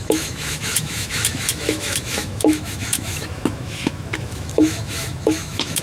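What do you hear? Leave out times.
Wooden rolling pin rolling out a thin sheet of paratha dough on a flour-dusted stone slab: a rubbing, scraping sound as it goes back and forth.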